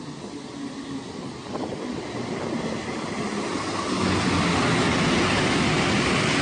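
PKP Intercity EP09 electric locomotive hauling a passenger train into the station. Its wheel and running noise grows louder as the locomotive draws level, with a clear jump about two-thirds of the way through, over a steady low hum.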